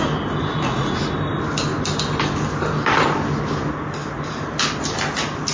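Small sharp clicks and clinks of jewellery pieces being handled, the loudest about two and a half seconds in, over a low steady hum.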